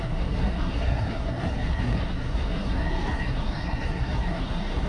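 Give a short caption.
JR West 223 series 2000 electric train running at speed through a tunnel, heard from just behind the driver's cab: a loud, steady rumble of wheels on rail with faint steady tones above it.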